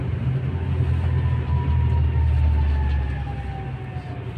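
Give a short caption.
Electric tram heard from inside the passenger car: the traction motors whine over a heavy low rumble of wheels and body.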